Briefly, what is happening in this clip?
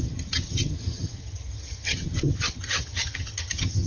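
A knife blade scraping rust and crusted deposits off the metal body of a submersible well pump in quick repeated strokes, with dull knocks from the pump being handled.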